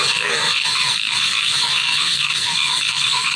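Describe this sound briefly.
A breeding chorus of male pond frogs (genus Rana) calling to attract females: many short, repeated croaks overlapping one another.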